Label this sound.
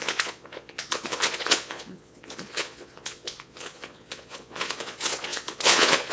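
paper bag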